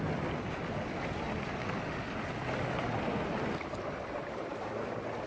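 Thermal pool water cascade pouring steadily down and splashing into the pool water.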